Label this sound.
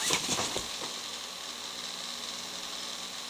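person moving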